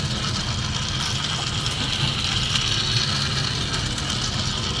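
Battery-powered toy train running around a plastic track: a steady whirring of its small motor with a fine rattle of wheels on the track.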